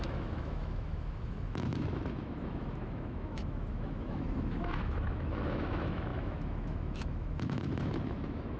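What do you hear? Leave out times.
Aerial fireworks heard from a distance: scattered sharp bangs and booms, about six of them, over a steady low rumble.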